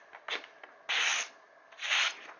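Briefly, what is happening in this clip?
A freshly sharpened Zwilling kitchen knife slices through a glossy catalogue page in a paper-cutting test of its edge.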